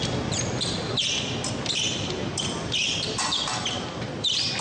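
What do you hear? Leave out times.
Fencers' shoes squeaking sharply on the piste in short, irregular chirps during footwork, over the steady murmur of a large hall.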